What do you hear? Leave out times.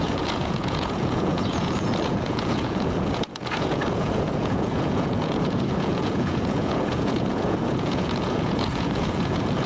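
Wind rushing over the microphone of a camera on a moving bicycle, a steady, loud low rumble that dips briefly a few times.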